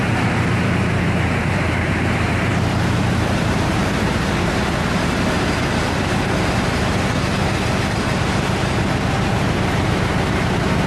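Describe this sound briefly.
Vacuum truck running with a steady low hum while liquid gushes out of its large discharge hose into a floor drain.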